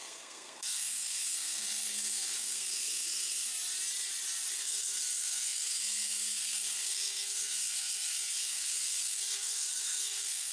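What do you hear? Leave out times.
Handheld electric angle grinder with a sanding attachment sanding a turned wooden piece: a steady abrasive rasp over a motor whine that wavers as the pressure changes.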